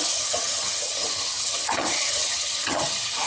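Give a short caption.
Wooden spatula stirring and scraping raw broken rice through hot oil in a pressure cooker, with a steady sizzle of the oil underneath.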